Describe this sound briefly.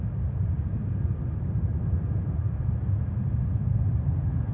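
Airbus A320's IAE V2527 turbofan engine running at high power on a stationary engine run-up: a steady deep rumble with thin, steady whining tones above it.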